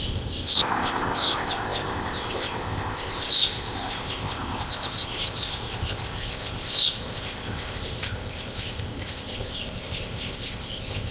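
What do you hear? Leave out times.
A bird chirping.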